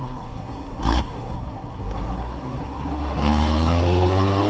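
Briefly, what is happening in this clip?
IHC 956 XL tractor's six-cylinder diesel engine running at idle.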